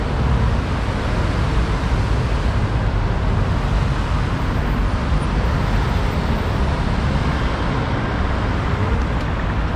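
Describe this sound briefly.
Steady road traffic, with cars passing in a continuous low rumble of engines and tyres.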